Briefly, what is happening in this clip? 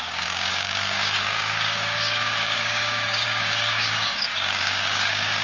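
CASE IH JX 55T tractor's 55 hp diesel engine running steadily under load while pulling a tine cultivator through field soil. The engine note shifts abruptly a few times.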